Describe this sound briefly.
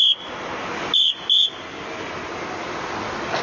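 Puffed-rice pressure cooker being opened: three short high-pitched tones.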